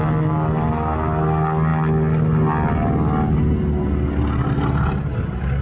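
Beechcraft Model 18's twin Pratt & Whitney R-985 radial engines and propellers running hard through a low aerobatic pass, a loud steady drone whose pitch falls slightly as it goes by.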